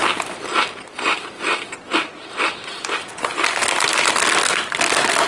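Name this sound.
potato chips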